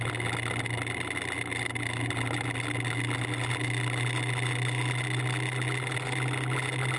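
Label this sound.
motorcycle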